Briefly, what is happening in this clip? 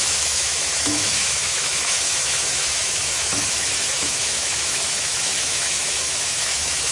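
Rice- and corn-flour-coated chicken pieces deep-frying in hot oil in a wok: a steady crackling sizzle. A few sharp clinks come as a wire spider strainer knocks against the wok while the pieces are turned.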